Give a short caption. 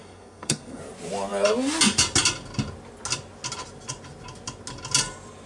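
Metal kitchen tongs clicking and clinking against a china plate and the cooker's pot, in scattered clusters of short sharp clinks, as pressure-cooked pork chops are lifted out and set down.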